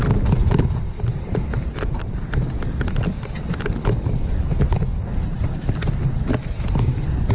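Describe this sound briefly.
Full-suspension mountain bike descending a rough dirt trail.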